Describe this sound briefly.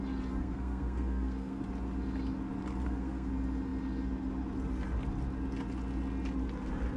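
Menzi Muck M335 spider excavator running steadily, heard from its open cab, with the hydraulics working the boom and bucket and occasional short knocks.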